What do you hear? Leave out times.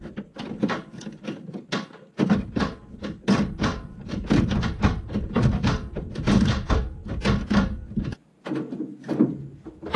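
Irregular knocks, clanks and clicks of a wrench on 3/8-inch mounting bolts and lock nuts as an auxiliary fuel tank's bolts are tightened from under a pickup bed, with scraping and handling noise in between.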